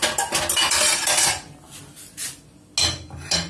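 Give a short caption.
Ceramic plates clinking and clattering as they are taken out and set down on a gas stove's metal grate, in several short bursts with pauses between.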